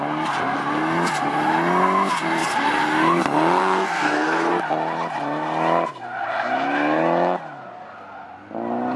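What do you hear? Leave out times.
A drifting car's engine revving up and down over and over as the throttle is worked through the slide, with tyres squealing and skidding on the asphalt.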